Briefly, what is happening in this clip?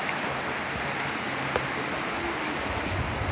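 Heavy rain pouring down in a steady, unbroken hiss.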